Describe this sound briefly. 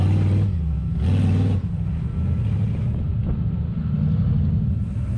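Off-road 4x4 truck engine revving and running under load, its pitch rising and falling.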